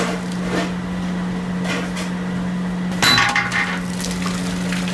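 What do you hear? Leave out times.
Aluminium cooking pots clanking and knocking against each other while rice is tipped from one pot into a large vessel: a few sharp clanks.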